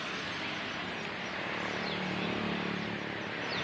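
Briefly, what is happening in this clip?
A motor vehicle's engine running close by.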